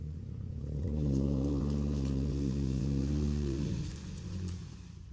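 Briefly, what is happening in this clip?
SUV engine revving under load as it drags a fallen tree limb on a tow strap.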